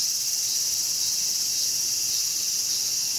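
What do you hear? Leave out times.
Cicadas buzzing in a steady chorus: a continuous high-pitched drone with a fine, fast pulse, easing off slightly in loudness over time.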